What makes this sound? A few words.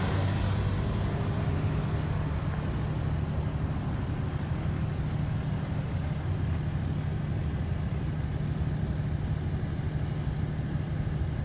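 road traffic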